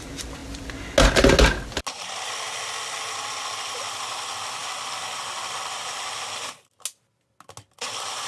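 Nutribullet blender blending frozen bananas and cacao powder into nice cream. A few knocks as the cup is set on the motor base, then a steady motor hum from about two seconds in that stops for about a second and starts again.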